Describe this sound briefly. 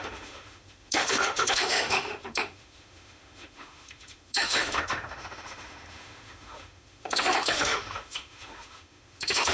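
Small ceramic bowls being hand-washed at a stainless steel sink: bursts of clinking and scrubbing as the bowls are handled.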